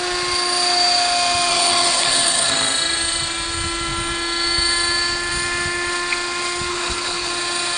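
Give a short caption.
Electric radio-controlled model helicopter flying overhead.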